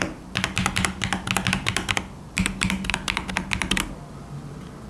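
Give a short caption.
Typing on a Kzzi K75 Pro, a gasket-mounted 75% mechanical keyboard with PBT keycaps and dampening foam inside.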